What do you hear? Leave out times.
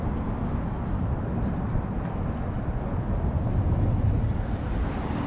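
Steady street traffic noise from cars driving past.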